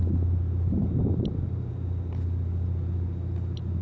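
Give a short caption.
Steady low engine hum with a few even overtones, from the moored ferry's engines or generators running at the berth.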